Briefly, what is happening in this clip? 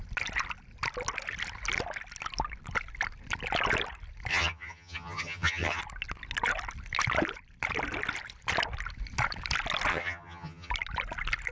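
Water splashing and sloshing around a camera strapped to a swimming Labrador retriever, the lens riding at the waterline. A constant run of uneven splashes, loud and close.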